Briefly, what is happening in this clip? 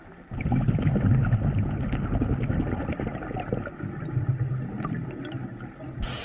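Scuba diver breathing through a regulator underwater.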